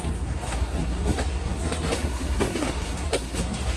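Passenger train running along the track: a steady low rumble with irregular sharp clicks and knocks from the wheels.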